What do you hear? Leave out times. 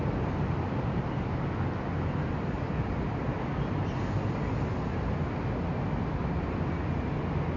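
Steady city road traffic noise with a low engine hum from nearby vehicles.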